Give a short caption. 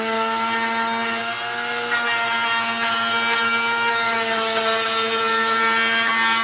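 Table-mounted router running at full speed with a steady high whine while cutting the edge of a wooden board fed against the starter pin; the pitch sags a little under load.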